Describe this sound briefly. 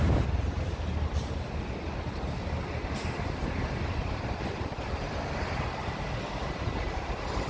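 Steady airport jet noise: a low rumble and hiss.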